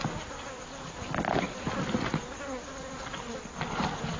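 Flies buzzing steadily around a carrion carcass. A brief louder noise comes about one and a half seconds in.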